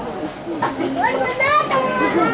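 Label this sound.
children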